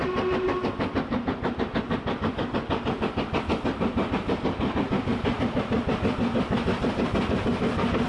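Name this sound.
steam locomotive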